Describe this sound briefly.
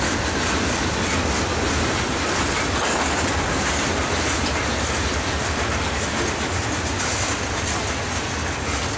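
Freight cars rolling past at close range: a steady rumble of steel wheels on rail, with clicks as the wheels cross the rail joints.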